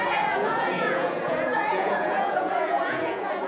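Many voices talking over one another in a classroom: loud, steady student chatter with overlapping speech and no single voice standing out.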